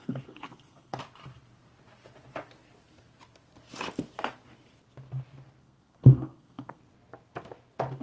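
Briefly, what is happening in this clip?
Hands handling a hardcover book and its glossy paper dust jacket: scattered rustles and light taps.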